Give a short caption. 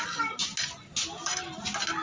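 An irregular clatter of sharp clicks and clinks, with a few short high chirps.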